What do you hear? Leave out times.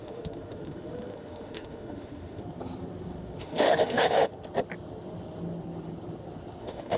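Ratchet and short socket working the oil drain bolt loose on a Yamaha YZ250F engine: metal clicking and scraping.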